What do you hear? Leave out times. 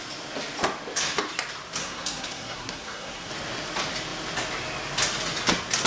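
Clicks and knocks of a car door being handled as someone climbs into the driver's seat, over a steady background hiss.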